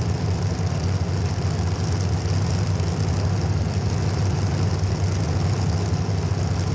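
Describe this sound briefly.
Demolition derby car's engine idling loudly and steadily, heard close from a camera mounted on its hood.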